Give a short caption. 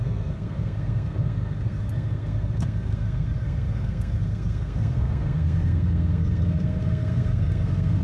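1996 Ford F-250's 7.3-litre Power Stroke turbo-diesel V8 idling steadily just after a cold start, heard from inside the cab.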